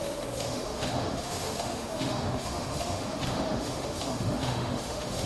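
Vertical form-fill-seal auger filler pouch packing machine running, with a steady run of mechanical clacks about twice a second over a steady hum.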